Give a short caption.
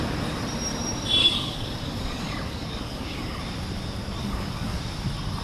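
A motor vehicle passes on the road.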